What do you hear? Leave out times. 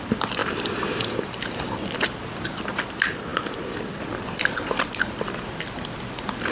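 A person chewing and biting rotisserie chicken.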